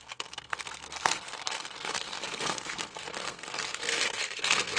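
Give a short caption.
Paper fast-food wrapping crinkled and pulled open by hand while a burger is unwrapped.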